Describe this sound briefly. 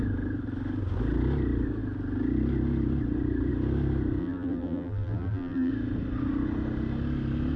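Off-road vehicle engine running under way while ridden, its pitch rising and falling again and again as the throttle is worked on and off.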